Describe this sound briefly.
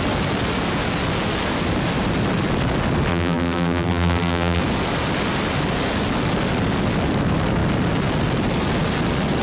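Loud, steady wind rushing over an action camera mounted on the outside of a Zlin Savage ultralight, with the aircraft's engine and propeller running underneath.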